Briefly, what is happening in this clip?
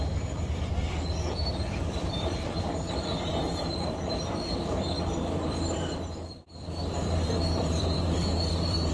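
Zoomlion crawler bulldozer working gravel: its steel tracks give a steady high squeal over the low drone of the diesel engine.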